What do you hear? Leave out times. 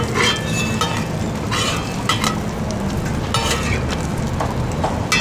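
Thai-style egg omelet frying in hot oil in a wide flat wok.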